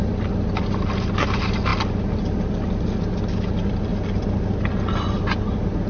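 Steady low hum of a car idling, heard from inside the cabin, with a few faint clicks and rustles from eating about a second and a half, two seconds and five seconds in.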